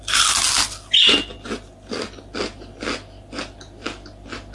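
A bite into a crisp white kerupuk cracker with a loud crunch, a second crunching bite about a second in, then steady crunchy chewing about twice a second.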